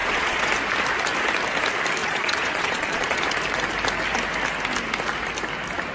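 Audience applauding in a church, a dense patter of many hands clapping that slowly fades near the end.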